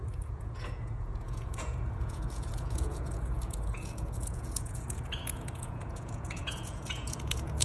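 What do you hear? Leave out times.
A parrotlet's beak tearing and crunching a dried red chili pepper: a string of small, irregular clicks and crackles.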